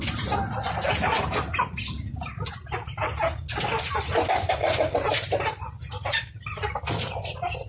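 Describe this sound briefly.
A flock of young chickens clucking and calling amid a steady patter of short clicks and rustling.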